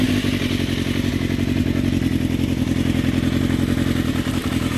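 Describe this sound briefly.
Suzuki Bandit 250's four-cylinder engine idling.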